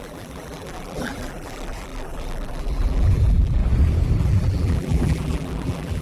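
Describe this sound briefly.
Ocean surf washing and foaming against a rocky shore.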